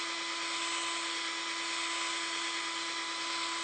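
Household power drill with a sanding pad running steadily against a plastic headlight lens: a constant whine over the hiss of the pad sanding off the yellowed haze. It cuts off suddenly at the very end.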